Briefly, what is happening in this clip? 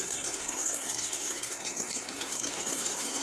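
Oil sizzling steadily around a steamed eggplant frying in a pan, with small crackles.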